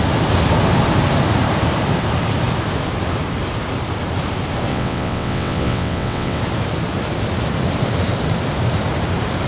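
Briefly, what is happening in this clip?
Sea surf with wind.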